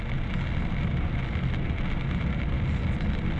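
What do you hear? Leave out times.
Steady road noise inside a moving car: a low rumble of tyres and engine on a wet road, with rain on the windscreen.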